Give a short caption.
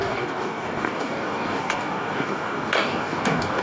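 Footsteps on wet stone paving over a steady outdoor street background noise.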